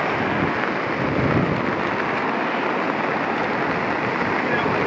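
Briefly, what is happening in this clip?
Steady rushing noise of a fast-flowing, flood-swollen river, mixed with rain.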